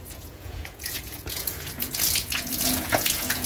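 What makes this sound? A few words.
garden hose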